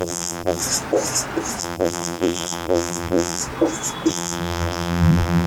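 Felt-tip marker writing on a whiteboard: a faint run of about a dozen short, scratchy strokes, roughly two a second, as a long row of zeros is written out.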